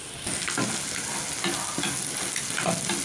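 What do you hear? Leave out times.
Omelette frying in olive oil in a pan, a steady sizzle with repeated clicks and scrapes of a slotted spatula against the pan.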